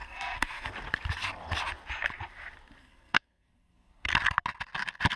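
Scraping and rustling of clothing and bodies moving over stone and dirt in a low tunnel, with many sharp clicks and knocks of the handheld camera rubbing. The sound breaks off for under a second a little past halfway, then resumes.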